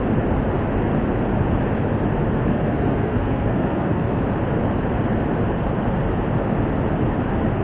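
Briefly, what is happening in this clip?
Steady, unbroken rush of fast-flowing water.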